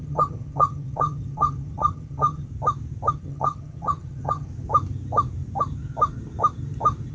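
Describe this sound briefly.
White-breasted waterhen calling.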